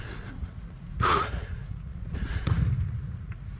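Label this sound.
breathing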